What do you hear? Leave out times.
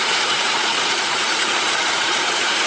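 Dongcheng corded jigsaw running steadily, its reciprocating blade sawing through a wooden plank along a curve to cut out a round hole.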